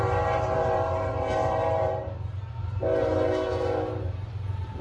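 Diesel freight locomotive's multi-note air horn sounding a long blast, then a shorter one, with a third starting near the end, over the steady low rumble of the passing train.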